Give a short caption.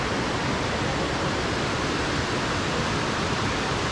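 Creek water rushing over rocky rapids, a steady, even rush of white water.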